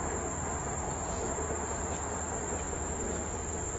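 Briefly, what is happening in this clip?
A steady, high-pitched insect chorus, an unbroken shrill drone that holds at one pitch.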